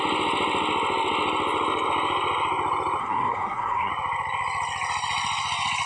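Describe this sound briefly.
Single-cylinder diesel engine of a walking power tiller running steadily under load as it rotary-tills dry soil.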